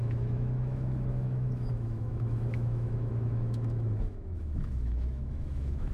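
Off-road SUV's engine running steadily, heard from inside the cabin. About two-thirds of the way through its pitch drops sharply and it settles into a lower drone, with a few faint rattles and clicks.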